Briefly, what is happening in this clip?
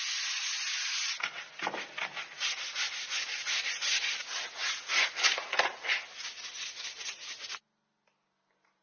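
Car-detailing cleaning sounds: a microfibre cloth rubbing on an interior door panel.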